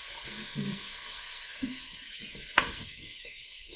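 Food sizzling in a frying pan, a steady hiss, while a knife slices an onion on a cutting board. There is one sharp knock of the blade on the board a little under three seconds in.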